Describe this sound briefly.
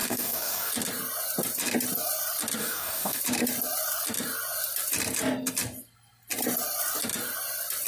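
UV flatbed inkjet printer printing onto poker chips.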